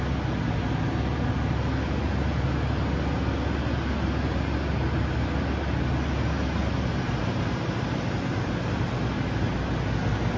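Hitachi ZX135 tracked excavator's diesel engine running steadily; its deepest rumble eases about seven seconds in.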